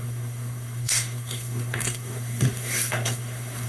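Wire cutters snipping through jewelry wire: one sharp snip about a second in, followed by a few lighter clicks and a duller knock a little after the middle.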